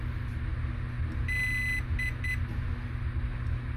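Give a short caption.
Hobbywing Max6 ESC beeping out its programming items while the set button is held.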